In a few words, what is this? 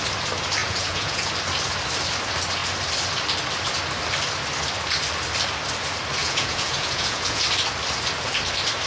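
rain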